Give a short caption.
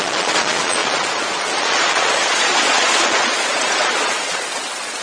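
Ocean surf breaking and washing ashore.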